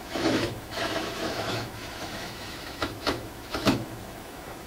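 Razor blade scoring the overhanging edge of a thick PEI build sheet: two scraping strokes in the first two seconds, then three short, sharp scrapes about three to four seconds in.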